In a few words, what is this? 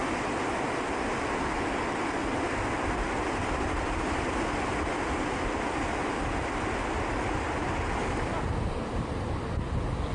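river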